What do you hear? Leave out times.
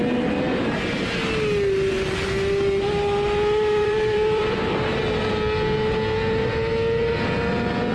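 Onboard sound of a 600cc racing motorcycle engine running high in its revs at racing speed.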